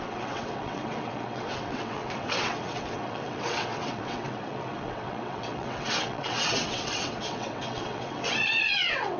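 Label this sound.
kitten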